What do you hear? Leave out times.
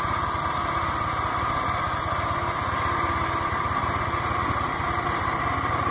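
Engine of a two-wheel hand tractor converted into a brush mower, running steadily while it cuts through undergrowth. It grows gradually louder as it comes closer.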